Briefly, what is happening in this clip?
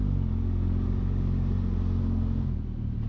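Benelli TRK 502X's parallel-twin engine running as the motorcycle is ridden at low speed. Its pitch rises and falls several times as the throttle is opened and closed.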